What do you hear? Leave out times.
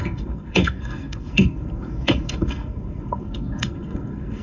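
Two people eating noodles with forks: quiet chewing and slurping.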